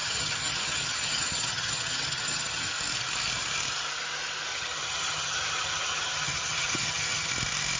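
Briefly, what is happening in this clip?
Electric angle grinder running steadily, its spinning disc worked against the spokes and rim of a spoked motorcycle wheel, grinding metal.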